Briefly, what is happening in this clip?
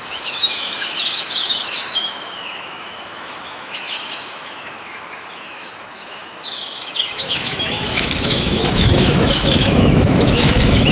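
Small birds chirping and trilling in short repeated phrases over a faint outdoor hiss.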